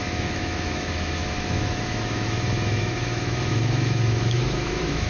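A motor engine runs with a low drone that grows louder about three and a half seconds in, then drops back shortly before the end.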